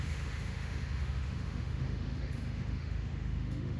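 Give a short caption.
A car passing close on a wet street.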